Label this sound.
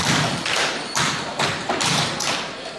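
tapping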